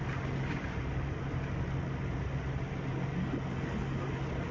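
Boat engine running with a steady low hum under an even wash of wind and water noise.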